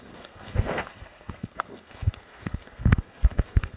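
Footsteps and rustling in forest-floor litter: irregular crunches, snaps and thumps as the ground is stepped on and disturbed. They are loudest in a quick cluster near the end.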